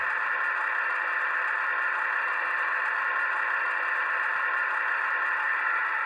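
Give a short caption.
LokSound V4 sound decoder in a Class 22 model diesel locomotive playing a steady diesel engine sound through the model's small speaker.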